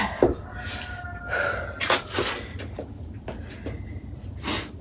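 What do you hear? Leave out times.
A person's short, forceful breaths, a dozen or so puffs while working through kettlebell rows.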